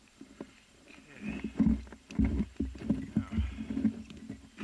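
Footsteps crunching and thumping in snow close to the microphone: a run of irregular heavy steps that starts about one and a half seconds in.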